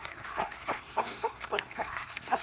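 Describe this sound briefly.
Wet laundry being rubbed and squeezed by hand in a plastic basin of soapy water: a run of short, irregular squelches and splashes.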